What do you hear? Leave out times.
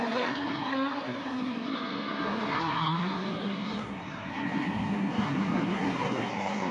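Two cars drifting in tandem, their engines revving up and down again and again as they slide, with tyres screeching throughout.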